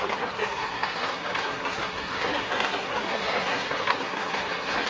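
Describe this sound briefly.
Southern Pacific freight train passing close by: steady clatter of freight-car wheels over the rails.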